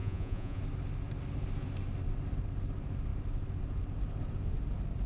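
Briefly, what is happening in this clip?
Car engine and road noise heard from inside the cabin while driving, a steady low rumble.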